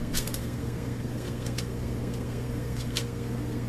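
Steady low electrical hum, with a few faint clicks and crinkles from fingers pressing modeling clay on a plastic sheet.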